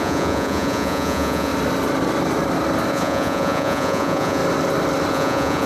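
Electric hydraulic pump of a shop press running steadily, a constant machine hum with several steady tones.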